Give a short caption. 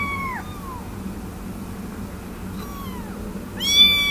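Three-week-old kittens mewing.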